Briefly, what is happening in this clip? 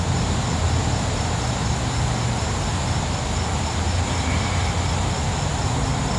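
Steady background calling of insects: an even, high-pitched pulsing trill that goes on without a break.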